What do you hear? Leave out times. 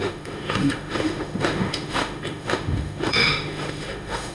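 A person eating Thai khanom jeen nam ya, rice noodles in curry sauce: slurping noodles and chewing with many small wet clicks.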